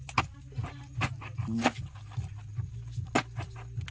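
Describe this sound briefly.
Dry insect nest comb cracking and crunching as it is broken apart by hand and with a knife: many short sharp cracks at irregular intervals.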